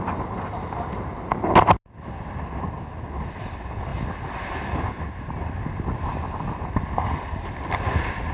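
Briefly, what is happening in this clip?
Wind buffeting the microphone and water rushing along the hull of a sailing yacht under way and heeled.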